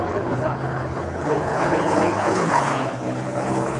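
An engine hum, steady in pitch, over spectators chattering along the roadside.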